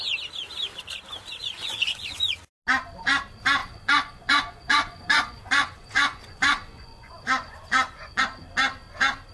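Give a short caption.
Chicks peeping rapidly and shrilly, with a hen nearby.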